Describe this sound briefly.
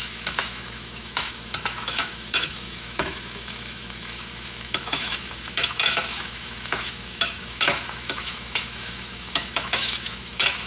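Diced onion and shiitake mushroom sizzling in oil in a stainless steel frying pan, with a metal spoon clicking and scraping against the pan as they are stir-fried.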